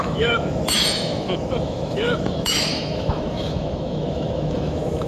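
A sledgehammer strikes a handled fuller held on red-hot axe steel on an anvil, fullering the axe eye. There are two heavy metal-on-metal blows, each with a short ring, about two seconds apart.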